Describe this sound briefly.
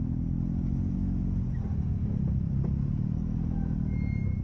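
Off-road vehicle engine running under way.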